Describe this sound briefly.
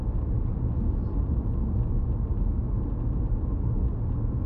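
Car driving, heard from inside the cabin.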